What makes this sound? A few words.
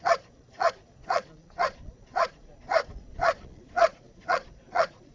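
dog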